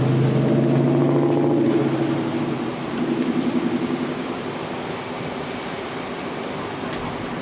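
A motor vehicle engine running nearby, swelling to its loudest a second or two in and then fading, with a weaker second swell a few seconds later.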